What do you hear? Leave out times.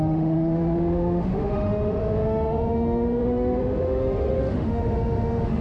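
Kawasaki Versys 1000's inline-four engine, heard on board at speed under a steady rush of wind. The engine note climbs slowly in each gear and drops or jumps at several gear changes through the stretch.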